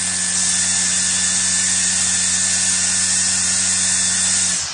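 Greenworks 40V top-mount battery string trimmer running at its faster turbo speed, the electric motor and spinning nylon line head giving a steady high whine over a rush of air. Near the end the motor cuts off and the sound dies away as the head spins down.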